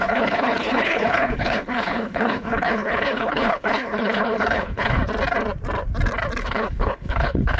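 Northern gannet colony calling: many birds giving harsh, rasping calls at once in a continuous chorus, with a low rumble underneath.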